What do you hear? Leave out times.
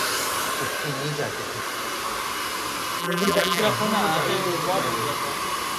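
Handheld electric hair dryer blowing steadily as hair is dried after a haircut.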